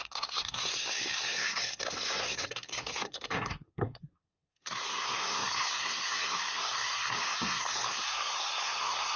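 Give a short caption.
Foil trading-card pack wrappers crinkling and tearing and cards being handled on a table.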